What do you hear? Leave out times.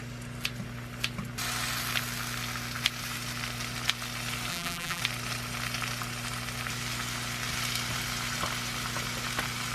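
Chopped kimchi and mushrooms frying in olive oil in a white frying pan, a steady sizzle.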